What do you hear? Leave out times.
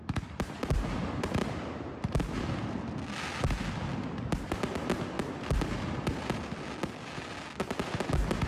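Fireworks display: a steady run of bangs and crackling from aerial shells and rockets.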